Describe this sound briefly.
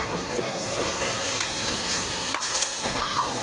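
Indistinct spectator chatter and exclamations, broken by several sharp knocks and clatters from small combat robots hitting each other and the arena walls.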